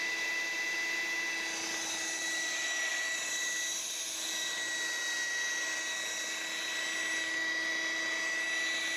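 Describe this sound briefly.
A vintage Hoover F4225 shampoo polisher's electric motor runs at a steady speed, spinning its brushes on a wet, shampooed surface, with a steady whine.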